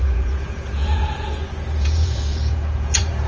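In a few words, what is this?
gold pan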